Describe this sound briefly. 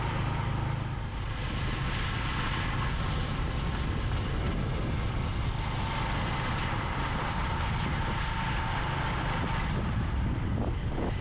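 Steady rumbling noise of a moving road vehicle.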